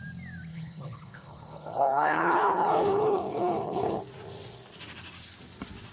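Tiger roaring once: a single wavering call about two seconds long, starting about one and a half seconds in.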